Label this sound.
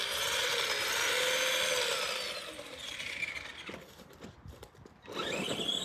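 RC car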